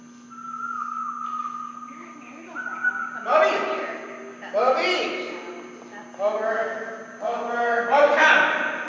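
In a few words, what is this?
voice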